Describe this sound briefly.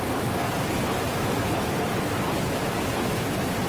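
Steady rush of wash water spraying from hoses and running across the riffled decks of gravity shaking tables and off their edges, an even, unbroken wash of noise.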